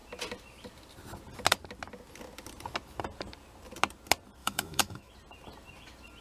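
Irregular light clicks and taps of handling noise, some close together and some a second or more apart, over a faint low hum.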